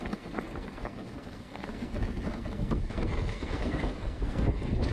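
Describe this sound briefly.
Mountain bike riding over a leaf-covered, rocky trail: tyres rolling through dry leaves and over stone slabs, with frequent clicks and knocks from the bike. Wind rumble on the handlebar camera's microphone.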